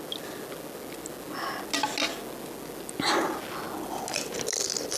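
Crisp panipuri (puri) shells cracking a couple of times, then a burst of crunching as a filled puri is bitten and chewed close to the microphone near the end.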